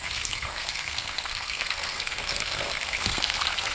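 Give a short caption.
Water splashing and spluttering as a double-propeller topwater lure is reeled back across the surface, its propellers churning the water.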